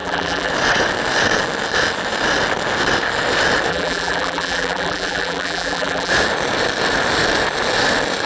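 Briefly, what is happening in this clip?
E6010 stick-welding (SMAW) arc crackling and spitting continuously as a root pass is run on an open-root steel butt joint. This is the aggressive arc of a 6010 rod, a dense, fast crackle that flutters slightly in loudness as the rod is whipped along the joint.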